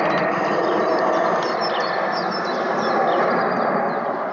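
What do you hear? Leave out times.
Boeing 747's four jet engines rumbling overhead, the sound fading steadily as the airliner flies away. Birds chirp faintly at the same time.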